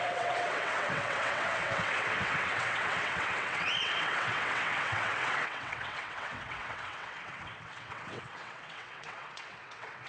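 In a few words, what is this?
applause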